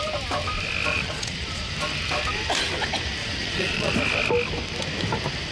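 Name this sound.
fire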